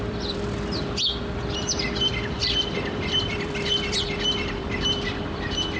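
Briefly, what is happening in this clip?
House sparrows chirping.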